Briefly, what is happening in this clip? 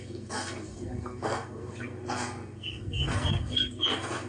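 Ducklings peeping.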